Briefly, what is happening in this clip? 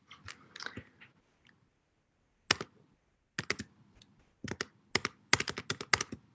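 Keys being pressed on a computer keyboard: a few faint clicks.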